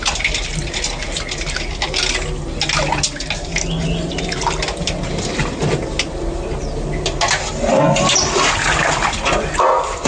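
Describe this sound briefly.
Water splashing and sloshing in a metal basin of ice water as blanched water spinach is stirred and lifted in it, with irregular light splashes.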